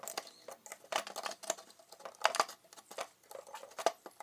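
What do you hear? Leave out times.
A small metal scraper scratching flaky rust off a rusted loudspeaker magnet assembly and steel frame in quick rasping strokes.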